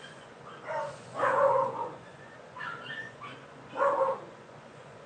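A dog barking a few times in short calls, over a low background hum.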